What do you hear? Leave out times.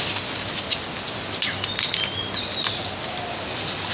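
Crinkling and rustling of a Whiskas cat-food foil pouch being handled, in scattered bursts with sharp clicks.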